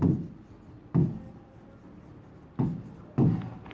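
Pen writing on an interactive display board: about five short scratching strokes with pauses between them as a word is written.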